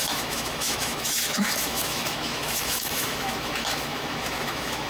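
Paper challenge cards being thumbed through by hand: faint rustles and soft ticks of card on card, with a brief low knock about one and a half seconds in.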